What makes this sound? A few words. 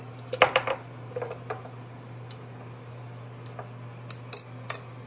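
pouring water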